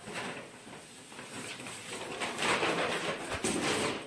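Rustling and scraping of a box on a tiled floor as a cat struggles with its head stuck inside it.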